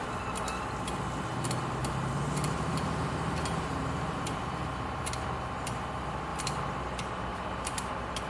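A truck's engine running steadily as a low hum, with scattered sharp clicks over it.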